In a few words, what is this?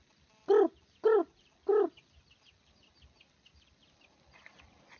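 animal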